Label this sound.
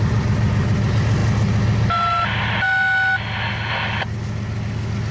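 diesel locomotive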